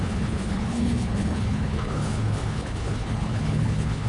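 Wooden pencil scratching faintly on paper while sketching, over a low background hum.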